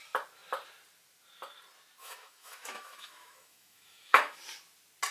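A chef's knife cutting red pepper on a plastic chopping board: a few light, separate taps of the blade on the board, then a few sharper knocks near the end.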